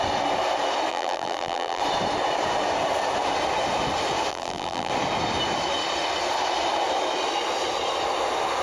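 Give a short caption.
Freight train of open box wagons rolling past close by, with steady wheel-on-rail rumble, clatter and a steady high ringing.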